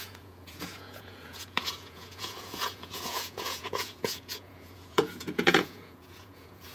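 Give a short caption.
Handling noises of cookie dough being worked with small plastic baking tools.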